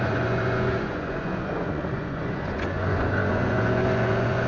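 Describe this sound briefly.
Motorcycle engine running under way, with wind and road noise rushing over the microphone.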